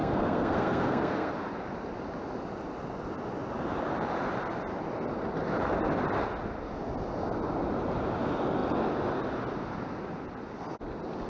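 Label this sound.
surf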